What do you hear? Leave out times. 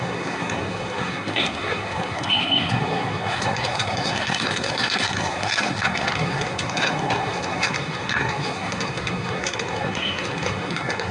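Bread sandwiches shallow-frying in a little oil in a nonstick frying pan: a steady low sizzle, with sharp clicks and taps now and then as a metal spoon turns them over.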